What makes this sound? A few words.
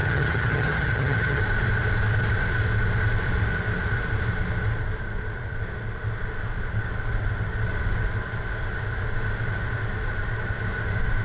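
motorcycle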